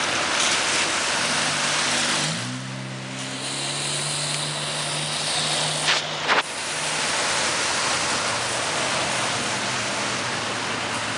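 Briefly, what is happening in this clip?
Steady rushing rumble of a long BNSF coal train's cars rolling across a rail overpass, mixed with tyre noise on wet pavement, heard from inside a car.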